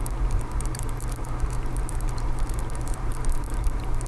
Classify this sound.
Sound effects > Natural elements and explosions